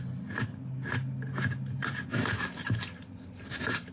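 Chef's knife chopping tomato on a wooden cutting board: about seven separate knocks of the blade on the board, roughly two a second.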